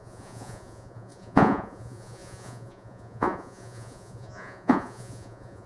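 Three sharp wooden knocks on a hardwood floor, a second and a half to two seconds apart, as a crutch and broom are planted and pushed during one-legged sweeping.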